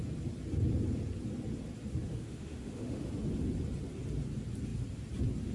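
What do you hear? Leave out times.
Rolling thunder over steady rainfall.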